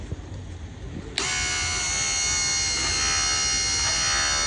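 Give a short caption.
A repaired Ford Focus power-window regulator motor, out of the door and wired to the harness, whining as it spins freely under test. It runs in four spells with short pauses between them and a click at most starts and stops. The long third run is quieter and steadier than the others.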